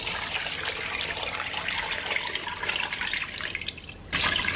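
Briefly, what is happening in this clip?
Water poured into a stainless steel electric pressure cooker pot over chunks of beef. It comes in two pours.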